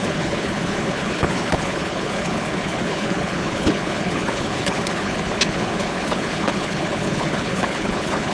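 Hands handling bread, lettuce and paper on a plastic cutting board: a few light taps and sharp clicks over steady background noise.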